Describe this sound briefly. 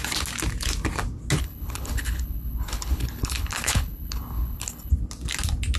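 A Bakugan trading-card booster pack's wrapper being torn open by hand. It crinkles and rips in irregular bursts.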